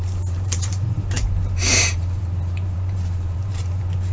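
Trading cards being handled and shuffled from a pack: a few light clicks and a short swish about two seconds in, over a steady low hum.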